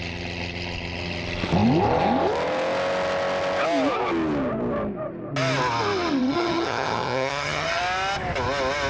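Lamborghini Aventador's V12 idling, then revving hard about one and a half seconds in and accelerating through the gears. The pitch climbs and drops back with each of several upshifts.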